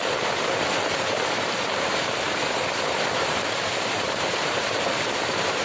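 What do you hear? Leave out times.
Heavy rain falling steadily on a simple shelter thatched with grass and palm leaves and on the surrounding foliage, an even hiss of drops.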